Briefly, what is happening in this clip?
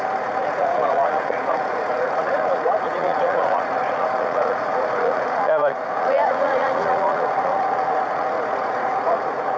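Steady hum of an idling vehicle engine.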